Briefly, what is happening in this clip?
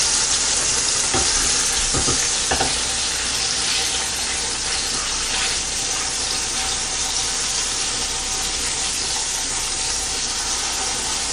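Tofu slices sizzling steadily as they pan-fry in oil.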